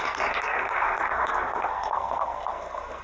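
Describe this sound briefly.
Audience applauding.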